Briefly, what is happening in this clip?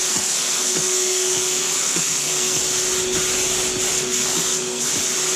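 Titan Capspray turbine HVLP spray rig running while the gun sprays bathtub finish coat: a steady high hiss of air and atomised coating over a constant whine.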